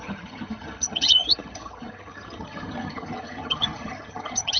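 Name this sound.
water tap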